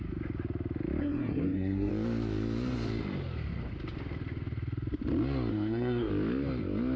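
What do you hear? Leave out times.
Dirt bike engine racing hard, its revs climbing and dropping back over and over.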